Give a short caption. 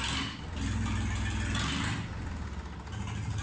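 1982 IHC 633 tractor's four-cylinder diesel engine running steadily on its first test run after a repair.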